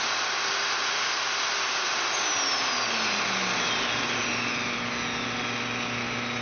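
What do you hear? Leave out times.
Milwaukee 4204-1 electromagnetic drill press running.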